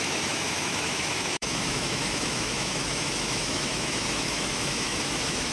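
Heavy monsoon rain falling steadily: a dense, even hiss, broken by a momentary dropout about one and a half seconds in.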